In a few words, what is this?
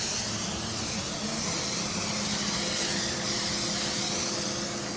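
aerosol spray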